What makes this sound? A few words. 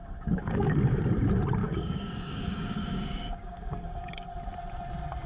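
diver breathing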